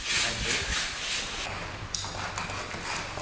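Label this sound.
concrete groover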